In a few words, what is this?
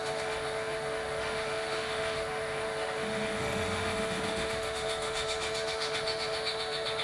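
metal lathe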